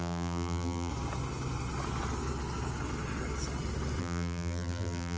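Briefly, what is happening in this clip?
An engine running steadily, a low even hum.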